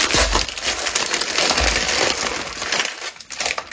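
Foil-lined plastic bag crinkling and crackling as it is handled and its contents are pulled out. There is one sharp crackle right at the start, then the crinkling thins out toward the end.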